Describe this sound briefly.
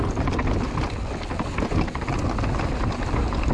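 Mountain bike riding down a rough stone and cobbled track: tyres rumbling and clattering over rocks, the bike rattling with many quick knocks, and wind buffeting the microphone.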